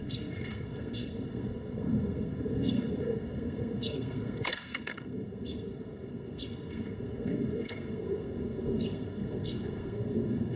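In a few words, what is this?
gunshot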